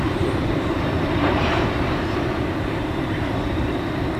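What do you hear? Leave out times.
Double-stack container freight train rolling away across a steel girder bridge: steady wheel-on-rail noise and low rumble, slowly fading as the train recedes.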